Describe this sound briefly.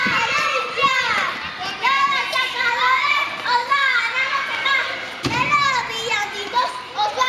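A group of young children shouting, calling out and chattering all at once while they play.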